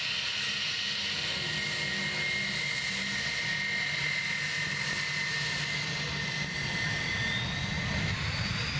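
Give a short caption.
Jet engines of a Wizz Air Airbus A320 whining steadily as the airliner moves on the runway.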